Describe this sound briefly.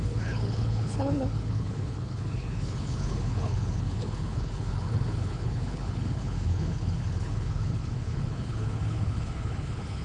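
Steady low rumble of a moving bus's engine and road noise heard inside the passenger cabin, with passengers' voices over it.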